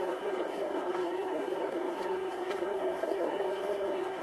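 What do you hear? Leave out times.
A steady hum of several held tones.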